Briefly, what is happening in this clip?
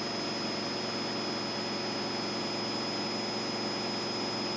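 Hoover DXA 48W3/1-80 front-loading washing machine on its final high-speed spin: a steady machine whine over a rushing hum from the motor and the fast-turning drum, unchanging throughout.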